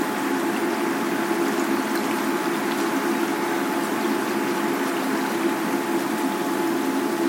Ein leichtes leises Brummen - heima®t geislingen rohrach ende des wegs
Schon oft hier gestanden, am Ende des Wegs, denn die eigentliche Weiterführung ist einfach nicht mehr existent. Dafür wird man hier immer mit einem leichten leisen Brummen belohnt, welches der Teil der Rohrach hervorruft, welcher sich unter der Mühle hindurch schlängelt.
Ein kleiner Beitrag zum World Listening Day 2014 #WLD2014 #heima®t
heima®t - eine klangreise durch das stauferland, helfensteiner land und die region alb-donau